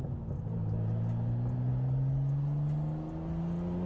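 Porsche 930 Turbo's air-cooled 3.3-litre flat-six with a big single turbo, heard from inside the car, pulling through a gear. The engine note falls at a shift near the start, then rises steadily, and a faint, little turbo whistle climbs over it near the end.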